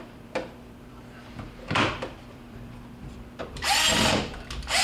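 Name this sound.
cordless drill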